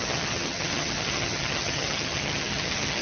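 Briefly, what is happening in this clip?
Tall mountain waterfall and the rocky cascade below it: a loud, steady rush of falling water that does not let up.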